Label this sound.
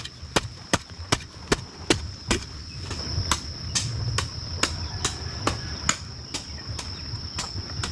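hoe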